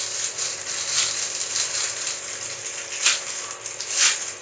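Clear plastic packaging bag crinkling and rustling as it is handled and opened, with a few sharper crackles spread through it.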